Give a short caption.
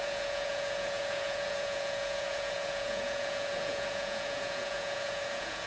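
Lab DC motor and its coupled dynamometer running steadily at about 1,460 rpm under a light load. It gives an even whirr with a steady high whine.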